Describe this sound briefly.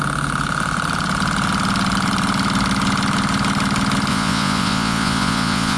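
Homemade Stirling engine running steadily, turning its CD flywheel and spinning a small alternator through plastic gears.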